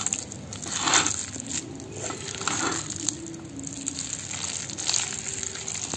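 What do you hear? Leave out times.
Wooden spatula stirring and scraping instant noodles in a kadai, a run of uneven scraping strokes.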